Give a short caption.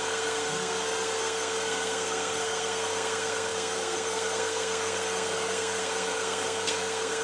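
Upright vacuum cleaner running with a steady motor drone and a constant hum.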